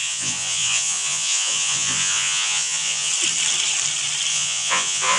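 Raw chicken strips frying in hot oil with onions and green chillies in a nonstick pan, a loud steady sizzle. A couple of plastic spatula scrapes come near the end.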